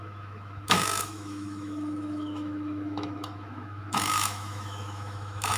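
Food processor's exposed brushed motor switched on in three short bursts, each a harsh whirr of about a third of a second: the first about half a second in, the last two near the end. The motor spins, but its carbon brushes throw sparks, which the owner puts down to a possible short in the wiring.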